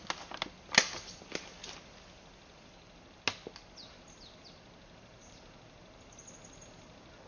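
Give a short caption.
Scattered rustles, clicks and steps of a person handling gear and moving about on a damp forest floor.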